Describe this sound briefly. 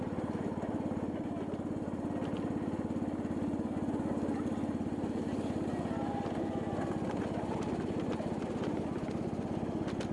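Steady running noise of a ride-on miniature train, an even drone like a small engine, with a few short clicks.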